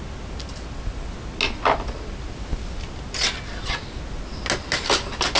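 Wire cutters snipping through thin red and black hookup leads: a series of sharp, short snips and clicks, several in quick succession near the end.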